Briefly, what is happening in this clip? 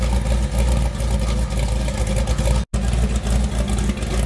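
Supercharged LS V8 of a donk convertible idling steadily.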